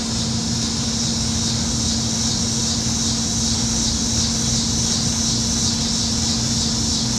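Steady, high-pitched insect chorus with a fine pulsing texture, with a faint steady low hum underneath.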